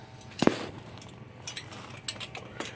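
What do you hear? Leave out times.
Steel tubes of a snap-together hockey goal frame knocking together as a joint is worked loose.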